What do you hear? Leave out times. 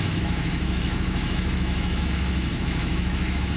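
Yamaha Raptor quad's single-cylinder engine idling steadily.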